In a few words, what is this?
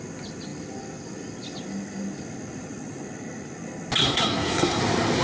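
ambience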